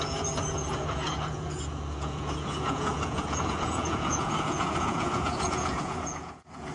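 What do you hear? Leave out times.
Heavy diesel engine of earthmoving machinery running steadily.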